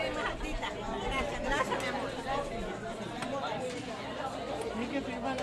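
Several people talking at once: overlapping conversation with no single voice standing out.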